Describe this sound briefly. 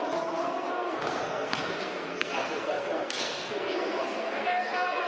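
Live game sound on an indoor basketball court: a basketball bouncing, with a few sharp knocks, over a background of voices from players and spectators.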